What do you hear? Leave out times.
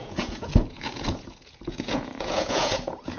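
Clear plastic wrapping crinkling and tearing in irregular bursts as it is cut with scissors and pulled off a cardboard box.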